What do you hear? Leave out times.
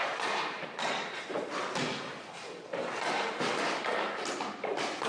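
Hockey pucks and sticks striking in an echoing rink.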